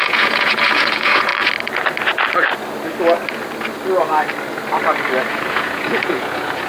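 Crunching and crackling of footsteps on gravel close to a ground-level microphone for about three seconds, then faint distant voices.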